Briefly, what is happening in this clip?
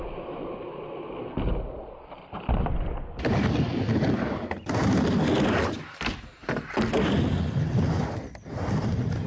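Skateboard on a wooden mini ramp.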